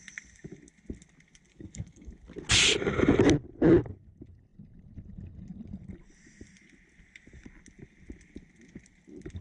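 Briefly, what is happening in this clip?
A scuba diver breathing through a regulator: soft hissing inhalations alternate with loud, rough bubbling exhalations, several breath cycles in all.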